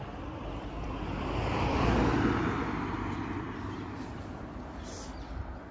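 A car passing close by on a narrow asphalt road. Its tyre and engine noise swells to a peak about one and a half seconds in, then fades as it drives away.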